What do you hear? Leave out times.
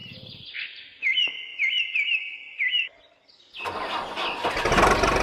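Small birds chirp in short repeated calls.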